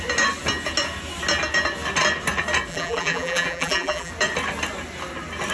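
Irregular sharp metallic clinks and clanks of barbell weight plates and gym equipment, a few each second, over a steady low hum.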